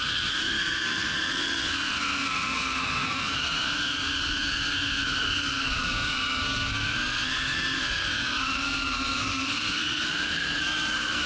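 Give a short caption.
FPV quadcopter's brushless motors and propellers on a 6S battery, heard from its onboard camera: a steady multi-tone whine that rises and falls in pitch as the drone flies.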